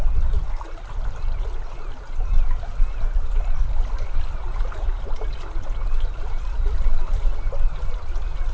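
River water flowing, a steady rush over a low, uneven rumble.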